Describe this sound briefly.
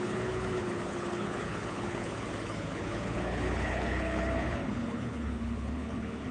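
Toyota forklift's engine running, its pitch wavering as it drives and works.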